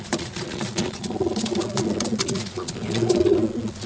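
Racing pigeon cooing in low, warbling notes that swell loudest about three seconds in, over light clicks of a beak pecking seed in a plastic feed cup.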